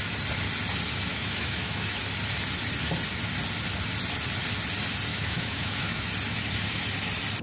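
Pork and celery sizzling in a hot frying pan as a spatula stirs them, with a couple of light spatula taps; the steady sizzle cuts off abruptly near the end.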